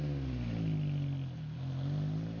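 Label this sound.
sports car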